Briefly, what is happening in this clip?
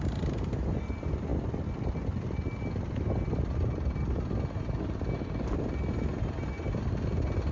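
Wind buffeting the microphone of a rider cycling along a road: a steady rumbling noise.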